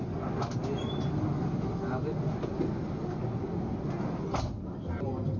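Diesel engine of a Hino RK8 bus running with the steady rumble and rattle of the cabin, heard from the front of the bus. A few sharp knocks of fittings, the loudest about four seconds in.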